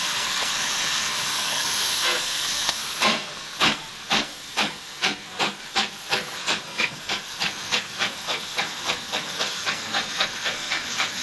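LMS Fowler Class 3F 'Jinty' 0-6-0 tank engine No. 47279 hissing steam, then starting away about three seconds in. Its exhaust beats begin at about two a second and quicken to about four a second as it picks up speed, over the hiss of steam from the open cylinder drain cocks.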